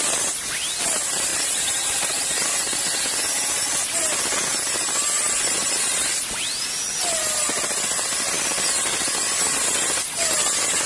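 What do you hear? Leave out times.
Angle grinder running steadily under load, its disc grinding the forged steel head of a tomahawk made from a ball peen hammer. It starts abruptly at the outset.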